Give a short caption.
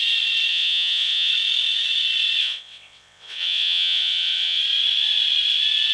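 Two small electric motors of a K'nex paddle-wheel boat running with a steady high whine through their plastic gearing.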